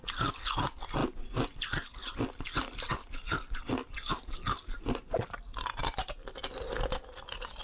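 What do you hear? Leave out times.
Hard clear ice cubes being bitten and chewed close to the microphone: a dense, continuous run of sharp cracks and crunches.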